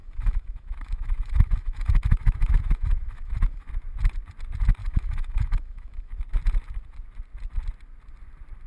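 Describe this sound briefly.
Mountain bike descending a rough dirt forest trail, heard from a helmet camera: tyres rumbling and the bike knocking over the ground, with wind buffeting the microphone.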